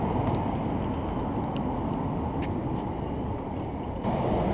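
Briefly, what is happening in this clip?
Outdoor city street ambience: a steady, low rumbling noise of traffic and wind, with a few faint clicks.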